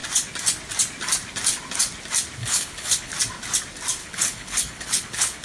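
Hand-pump trigger spray bottle squeezed over and over, about three short hisses of water mist a second, showering a pet cockatoo.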